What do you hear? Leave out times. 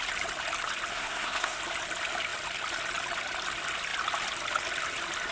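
Flowing water of a stream running steadily and evenly, with no breaks or separate events.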